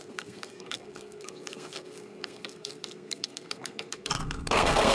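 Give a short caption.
Crinkling plastic noodle-sauce packets and small clicks over a steady low hum.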